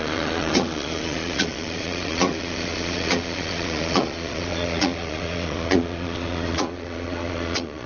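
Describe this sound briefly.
Tractor diesel engines running steadily while pulling on chains.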